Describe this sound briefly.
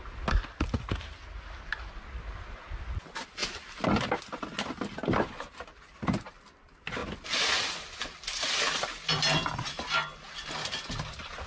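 Hatchet splitting kindling on a wooden chopping block.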